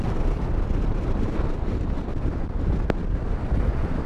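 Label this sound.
wind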